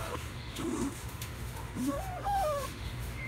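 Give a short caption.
Small dog whining in a few short, wavering whines.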